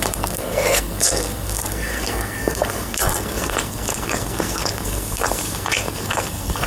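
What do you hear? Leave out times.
Close-miked chewing of a mouthful of cucumber-wrapped sushi roll.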